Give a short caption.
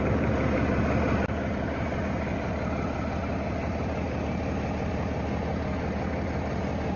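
Mercedes-Benz OM355 straight-six truck diesel engine running steadily at idle on an engine stand, being warmed up. It runs smoothly, which the mechanic describes as good running with no smoke.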